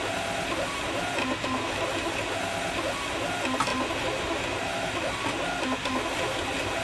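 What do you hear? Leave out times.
3D printer's stepper motors whining and buzzing in quickly shifting tones as the print head moves through a print.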